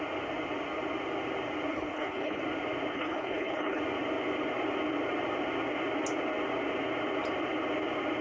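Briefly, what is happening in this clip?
Icom IC-9700 receiving the AO-91 FM satellite downlink: a steady hiss of FM static through the radio's speaker, the satellite signal weak and being lost.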